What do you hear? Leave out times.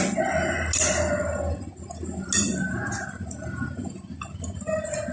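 A rooster crowing in the background, with a few sharp clinks of a metal spoon against a plate.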